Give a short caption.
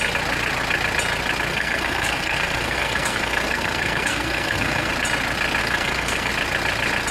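Level crossing warning bells ringing steadily and rapidly while the barriers are down, the signal that a train is approaching.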